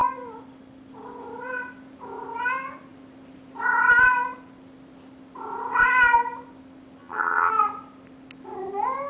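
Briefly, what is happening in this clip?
A domestic cat meowing over and over.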